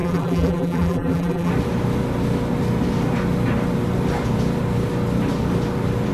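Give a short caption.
Front-loading clothes dryer running: a steady hum of the motor and turning drum with a constant mid-pitched tone, as the load tumbles.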